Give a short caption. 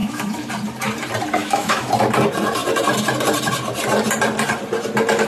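Tap water running into a stainless-steel kitchen sink while dishes and utensils clatter and knock as they are washed.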